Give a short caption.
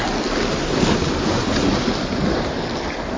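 Sea surf breaking and washing over coastal rocks, with wind buffeting the microphone.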